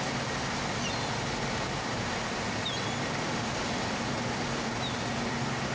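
Steady rushing noise of wind and water with a faint low hum beneath it, and three short, high bird chirps.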